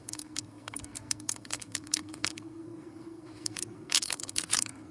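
Clear plastic packaging crinkling and crackling in the hand as a sleeve of coloured pens is handled, with a dense flurry of crackles about three and a half seconds in. A faint steady hum runs underneath.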